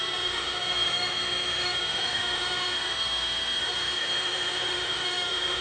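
Handheld vacuum running steadily with a high whine over its hum, sucking nurse bees off the comb into a collection jar for a varroa mite sample.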